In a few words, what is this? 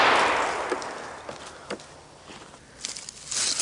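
firecracker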